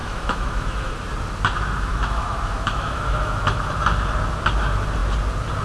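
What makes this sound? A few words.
basketball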